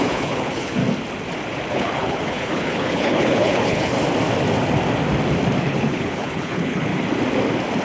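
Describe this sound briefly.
Ocean surf washing ashore.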